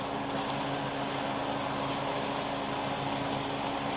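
Toro TimeMaster 30-inch push mower's engine running steadily under load with the blades engaged, cutting grass and leaves.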